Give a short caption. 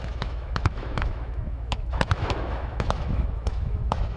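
Distant small-arms gunfire: irregular sharp cracks of blanks fired in a reenacted WW2 battle, sometimes two or three in quick succession, over a low steady rumble.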